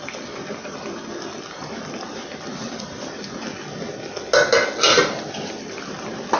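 Chicken stew simmering softly in a pan, with a quick run of about four sharp metal clinks of utensils and cookware about four and a half seconds in, and one more clink near the end.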